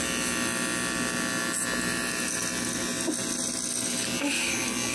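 Electric hair clippers running with a steady buzz as they trim a child's hair.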